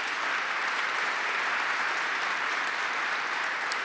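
Audience applauding steadily, interrupting the speech.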